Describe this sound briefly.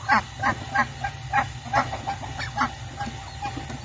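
Farmyard poultry (Muscovy ducks and chickens) calling while feeding: scattered faint calls.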